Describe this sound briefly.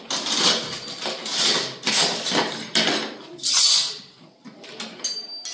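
A run of irregular clattering knocks and scrapes, as of hard objects being handled and set down.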